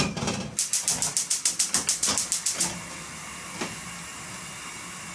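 A loud clatter, then a gas stove's igniter clicking rapidly, about ten clicks a second for some two seconds, until the burner lights and settles into a steady hiss of gas flame.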